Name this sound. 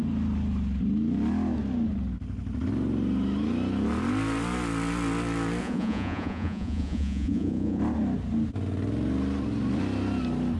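ATV engine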